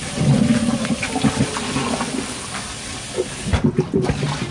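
Kitchen tap running into a stainless steel sink while eggplants are rinsed in a bowl under the stream, with splashing and small knocks of the vegetables and bowl. The running water stops near the end, followed by a few knocks as the bowl is handled.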